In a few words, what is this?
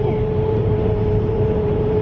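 voice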